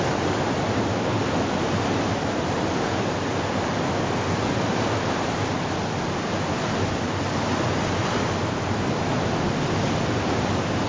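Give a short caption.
Ocean surf washing in over a rocky shoreline: a loud, steady rush of breaking waves.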